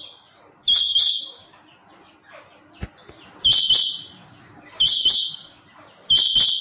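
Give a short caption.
Caged rain quail (chinga) calling.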